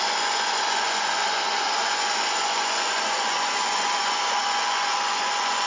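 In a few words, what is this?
milling machine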